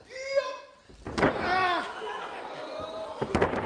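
A wrestler's body slamming onto the wrestling ring's canvas mat about one and a half seconds in, thrown from a clinch. The impact comes between shouts, with a loud yell right after it, and a few sharp knocks follow near the end.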